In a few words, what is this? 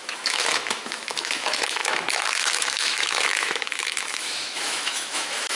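plastic packaging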